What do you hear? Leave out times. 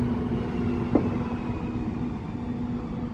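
Train running on the rails, with a steady hum and a faint high whine that slowly falls in pitch. A few single clicks come through, and the sound grows gradually quieter.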